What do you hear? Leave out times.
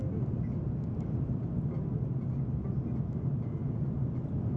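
Airbus A330 cabin noise during the approach: a steady, even drone of the engines and airflow, deep and rumbling.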